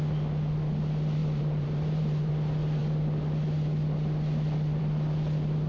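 Small boat's outboard motor running steadily underway, one constant low tone, with wind buffeting the microphone and the rush of water past the hull.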